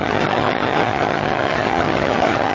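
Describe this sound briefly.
Ballpark crowd noise, a steady murmur and applause that builds slightly.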